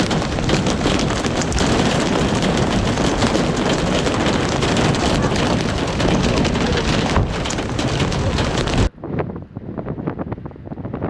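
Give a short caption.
Strong wind rushing across the microphone, a dense steady roar broken by many short buffets.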